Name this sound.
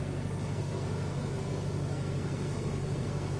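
vehicle engine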